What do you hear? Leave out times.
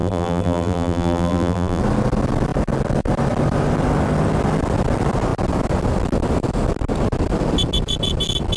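Kawasaki Ninja 650's parallel-twin engine running at road speed under heavy wind rush, its pitch rising and falling as the throttle opens and closes through gear changes.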